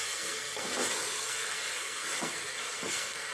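Wooden spatula stirring chicken and masala in an aluminium pressure cooker, scraping and knocking against the pot, over a steady sizzle. The sharpest knock comes about a third of half a second in.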